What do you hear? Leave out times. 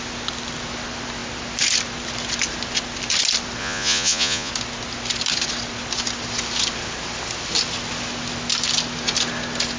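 A kitten's claws scratching and scrabbling at a wicker basket: irregular short scratches and crackles, some coming in quick flurries.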